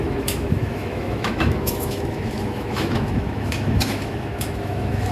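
Automatic two-line cup sealer and filler machine running: a steady low motor hum with sharp mechanical clacks at irregular intervals, about one or two a second, from its mechanism.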